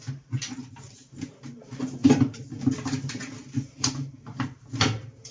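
Irregular plastic and metal clicks and knocks as a front-loading washing machine's door assembly, the glass bowl in its plastic frame, is handled and pressed into position, with a steady low hum underneath.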